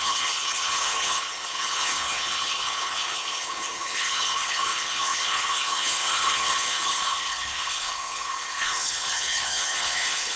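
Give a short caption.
Makita corded magnesium circular saw cutting through OSB roof sheathing, the opening for a roof vent, with a steady motor whine under the cutting noise.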